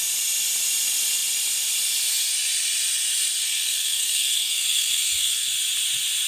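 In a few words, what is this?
tire valve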